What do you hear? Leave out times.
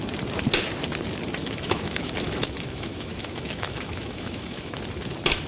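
Crackling fire.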